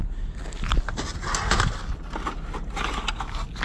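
Footsteps and the scraping, clicking handling of a black sheet-metal fan part as it is lifted out of a snowbank, with a sharp knock about a second in.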